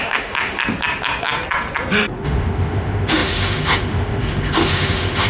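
A man's rapid, staccato 'ha-ha-ha' belly laugh, the J. Jonah Jameson laugh meme, about five bursts a second and slowing over about three seconds. After it, two brief hissy rushes of noise about three and four and a half seconds in.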